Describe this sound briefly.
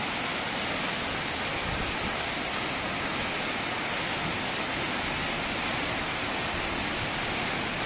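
A river in full flood, muddy water surging and churning past in a loud, steady rush.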